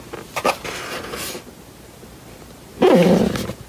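Plastic welding helmet shell being handled and turned over, with light knocks and rubbing. About three seconds in comes a louder short sound that falls in pitch, under a second long.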